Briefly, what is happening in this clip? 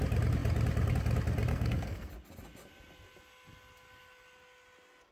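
Fuel-injected S&S V-twin engine of a 2007 Big Dog Bulldog chopper running loud through its chrome exhaust.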